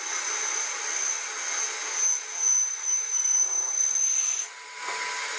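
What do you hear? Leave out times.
Metal Master X40100 metal lathe running and cutting steel: a steady machining noise with a high thin whine, changing abruptly a few times.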